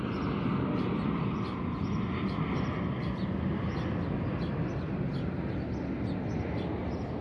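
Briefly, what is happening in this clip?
An airplane passing overhead.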